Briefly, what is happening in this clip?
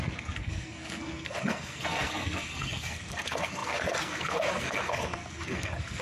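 Shallow water sloshing and splashing irregularly as a bamboo-framed push net is worked through a flooded paddy by people wading.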